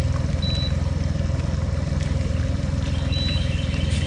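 Boat motor running steadily at low speed: a continuous low hum with a faint steady whine above it. A few short high chirps come in near the end.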